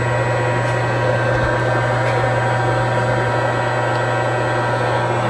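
Steady electrical hum with faint, even higher tones above it, from the Fanuc robot cell while the arm jogs slowly; no separate motor sound rises or falls with the arm's movement.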